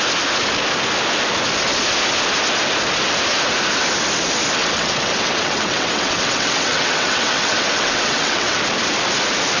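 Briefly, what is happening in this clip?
Freefall wind rushing over a helmet-mounted camera's microphone: a loud, steady rush of noise with no let-up.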